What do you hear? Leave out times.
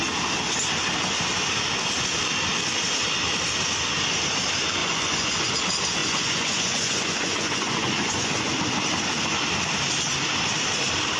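Container freight train's wagons rolling past at close range.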